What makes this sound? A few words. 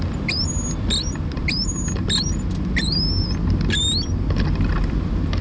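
windscreen wiper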